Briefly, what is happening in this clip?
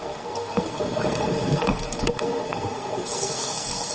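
Scuba regulator breathing recorded underwater: hissing inhalations alternating with rushing bursts of exhaled bubbles.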